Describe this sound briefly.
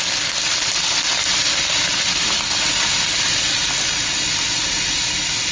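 Pork pieces frying in a pan, sizzling steadily.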